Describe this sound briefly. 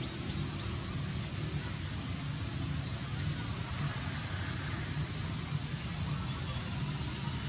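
Steady outdoor background noise: a low rumble under an even high hiss, with no distinct events.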